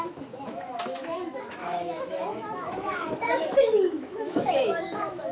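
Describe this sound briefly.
Many young children talking at once in a classroom, a jumble of overlapping voices with no single speaker standing out.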